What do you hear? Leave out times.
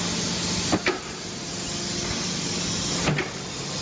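Forging hammer at work.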